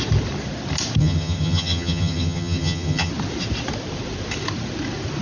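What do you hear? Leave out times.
Fingers handling parts and cables inside an opened MacBook Air: scattered light clicks and taps.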